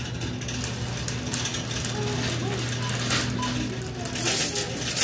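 Metal shopping cart rattling as it is pushed across a store floor, its clicking growing louder near the end, over a steady low hum.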